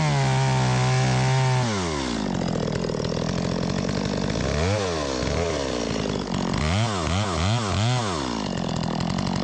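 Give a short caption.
Chainsaw revved up and down several times.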